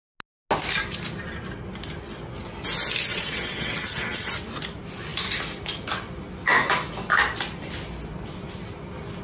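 Aerosol spray-paint can spraying paint onto the water for hydro dipping: one steady hiss lasting about a second and a half, followed by two brief, sharper sounds about seven seconds in.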